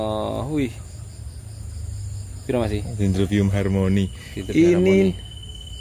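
Steady high-pitched insect chirring, with a man's drawn-out wordless vocal sounds over it: a long one with a falling end in the first second, then several shorter ones from about three seconds in.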